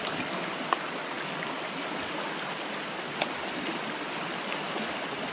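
Fast-flowing, rain-swollen trout stream rushing past in a steady, even wash of water, with two faint ticks, one about half a second in and one past the middle.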